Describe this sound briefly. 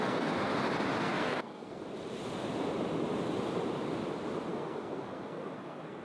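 Ocean surf rolling in and washing up the shore, rising and falling in waves, with wind buffeting the microphone.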